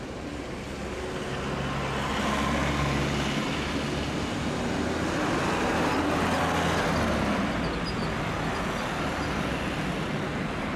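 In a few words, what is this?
traffic and airliner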